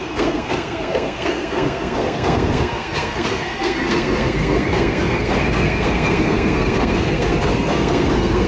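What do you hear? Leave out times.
New York City Subway L train running along the track, its wheels clicking over the rail joints under a steady rumble.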